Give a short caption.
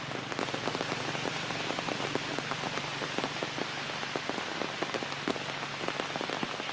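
Steady rain falling on forest leaves and branches, a constant hiss with many individual drops ticking.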